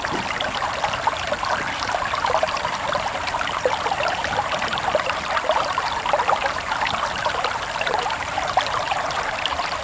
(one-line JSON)
{"title": "乾溪, 埔里鎮成功里, Nantou County - Small streams", "date": "2016-04-26 12:56:00", "description": "Sound of water, Small streams\nZoom H2n MS+XY", "latitude": "23.97", "longitude": "120.90", "altitude": "484", "timezone": "Asia/Taipei"}